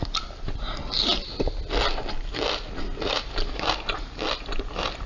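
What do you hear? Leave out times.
Close-miked chewing of shell-on shrimp, with crisp, irregular crunches and crackles as the shells break between the teeth.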